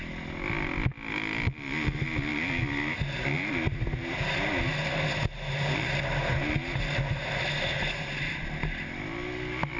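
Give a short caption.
KTM 350 SX-F's single-cylinder four-stroke engine ridden hard on a motocross track, its pitch climbing and dropping again and again as it is revved and shifted. Heard from a helmet camera, with wind noise and knocks over the microphone.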